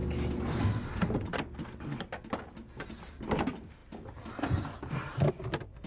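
Cabinet doors and drawers being pulled open and banged shut while someone rummages through them, a string of irregular knocks and clatters.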